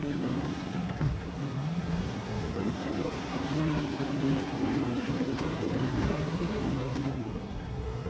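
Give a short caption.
Racing jet skis' engines droning and wavering in pitch offshore, over wind and surf.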